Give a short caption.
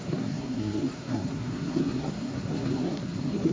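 Aquarium aeration: a steady low hum with soft water trickling and scattered small pops of bubbles breaking at the surface.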